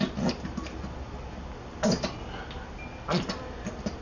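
Plastic squeeze bottle of barbecue sauce being squirted onto ribs in several short, sputtering squirts with air spitting through the nozzle.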